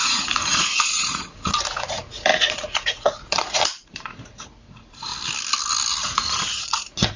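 Paper and cardstock being handled and pressed as box edges are glued: rustling and crinkling in two stretches, with a run of light taps and clicks in between, the sharpest about two and a half seconds in.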